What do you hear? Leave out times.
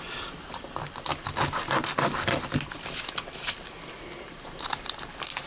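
Irregular clicking and pattering in three bunches.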